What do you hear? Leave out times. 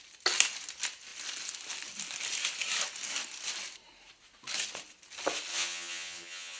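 Clear plastic wrapping film crinkling and rustling in irregular bursts as it is handled and pulled off, with a few sharp crackles.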